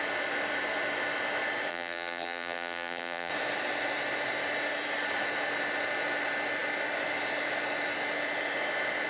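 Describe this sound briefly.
Handheld craft heat tool blowing steadily, a rush of air over a steady motor whine, as it dries wet watercolor paint on a card panel.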